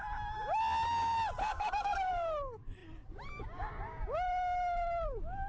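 Roller coaster riders screaming and whooping: several overlapping long cries, each rising, held high and falling away, over a steady low rumble from the moving train.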